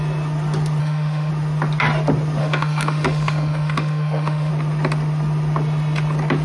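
Small clicks and knocks of plastic parts being handled as the capnostat CO2 sensor cable is unplugged and refitted at a Trilogy Evo ventilator's sensor port, the sharpest about one and a half seconds in and another near the end, over a steady low hum.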